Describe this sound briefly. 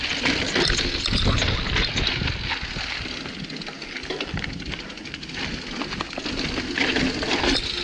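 Mountain bike ridden down a rocky, loose trail: tyres crunching over stones and gravel, with the bike clattering and knocking over each bump in a constant run of sharp clicks.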